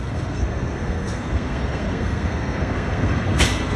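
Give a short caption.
Steady low rumbling noise on a phone's microphone.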